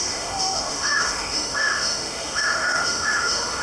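Birds calling outdoors: a short high chirp repeating steadily about twice a second, with a few lower, harsher calls in the middle.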